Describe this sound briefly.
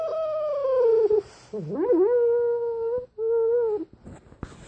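Sleeping pit bull vocalising in a dream: three long, drawn-out whining calls, the first sliding slowly down in pitch and the next two held steady, the last one short.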